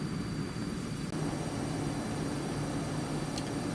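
A steady low mechanical drone with a hum in it, getting a little fuller and hissier about a second in.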